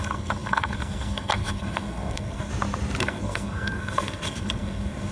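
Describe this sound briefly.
Hard plastic toy excavator parts clicking and knocking as the cab frame is handled and fitted onto the chassis: scattered short sharp clicks.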